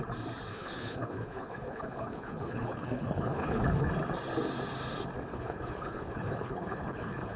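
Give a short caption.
Scuba regulator breathing underwater.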